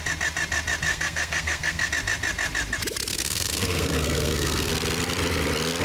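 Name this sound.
car engine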